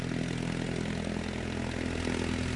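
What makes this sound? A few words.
aircraft engine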